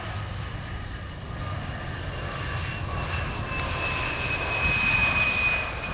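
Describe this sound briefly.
Embraer E175 jet on its landing roll-out, its twin GE CF34 turbofans giving a jet rush with a low rumble and a steady high whine.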